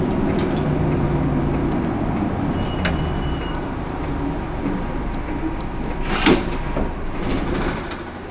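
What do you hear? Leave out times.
Hino PDG-KV234N2 city bus heard from inside while under way: the diesel engine's pitch rises as it pulls away, falls, rises and eases off again, over a steady road rumble.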